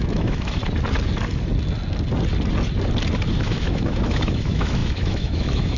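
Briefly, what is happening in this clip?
Mountain bike running fast down a dirt singletrack: steady wind rush on the microphone with tyre noise and rattling clicks from the bike over rough ground.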